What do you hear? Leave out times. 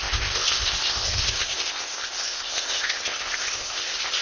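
Battered shrimp deep-frying in hot oil in a cast-iron cauldron, a steady dense sizzle and crackle of bubbling oil. A few brief low rumbles come and go under it.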